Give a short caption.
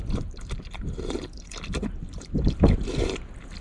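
Strong gusty wind buffeting the microphone: a deep, uneven rumble that swells and drops, with scattered short rustles and knocks over it.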